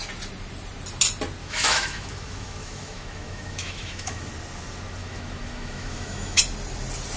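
A metal screwdriver clinking and scraping against metal parts inside an opened photocopier: a sharp click about a second in, a short scrape just after, and another click about six and a half seconds in, over a steady low hum.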